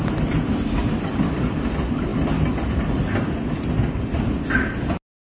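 Heavy hailstorm: a dense, steady roar of hailstones pelting down, with scattered sharp clicks of single stones striking. It cuts off suddenly near the end.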